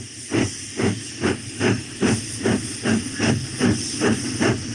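Steam locomotive pulling away from a station: regular exhaust chuffs, about two and a half a second, over a steady hiss of steam. The sound cuts off suddenly near the end.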